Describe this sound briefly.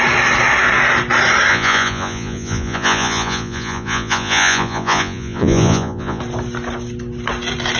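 Scissors snipping through sublimation transfer paper, with paper rustling and being handled between the cuts.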